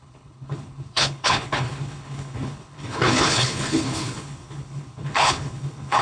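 Several sharp knocks and clicks, like cupboard doors or kitchenware being handled, with a stretch of rustling noise about halfway through, over a low steady hum.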